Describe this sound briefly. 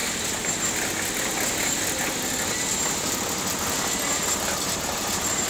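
Engine of a drum concrete mixer running steadily, mixing concrete for a roof slab pour.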